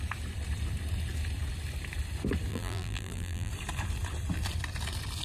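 Water spraying out of the open end of a solar-powered submersible pump's outlet pipe, a steady hiss over a low rumble, with a single knock about two seconds in.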